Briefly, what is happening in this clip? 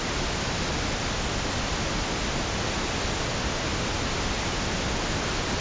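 Steady hiss of static noise, even across all pitches, with no other sound in it.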